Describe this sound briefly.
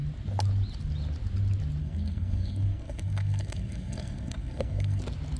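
Dog eating raw lamb shank and ground beef: wet chewing, licking and smacking, with many sharp irregular clicks of teeth and jaws. A low pulsing hum runs underneath.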